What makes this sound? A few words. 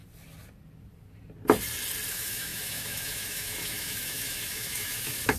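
water tap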